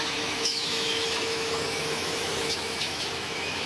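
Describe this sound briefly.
Zhan Fei two-head CNC tenoning machine running: a steady motor hum with a held whining tone and the rush of dust extraction, and a few short clicks or knocks.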